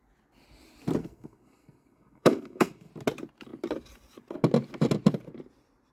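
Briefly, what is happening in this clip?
Sharp clicks, snaps and knocks of hard plastic parts being handled on a Makita DLM330SM cordless lawnmower, such as its grass collection box and the red safety key, coming in repeated clusters with short quiet gaps.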